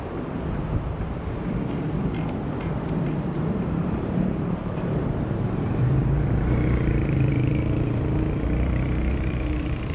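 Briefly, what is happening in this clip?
A vehicle driving through city traffic.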